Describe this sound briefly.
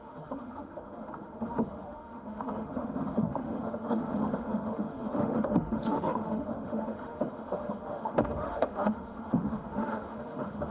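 Water rushing along and slapping against the hull of a Sigma 8 metre sailing yacht under way, heard from on board.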